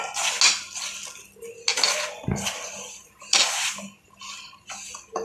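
A metal mixing bowl knocking and ringing as a hand mixes flour with water in it: a few sharp clinks spread through, the first the loudest, with soft rustling of the flour between them.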